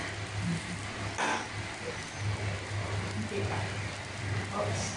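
Chicken wing pieces frying in oil in a small pan, a light steady sizzle, with two sharp clicks: one about one and a half seconds in, one near the end.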